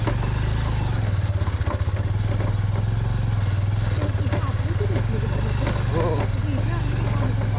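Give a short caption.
Motorcycle engine running steadily with a constant low drone while the bike rides over a rough, rocky dirt track.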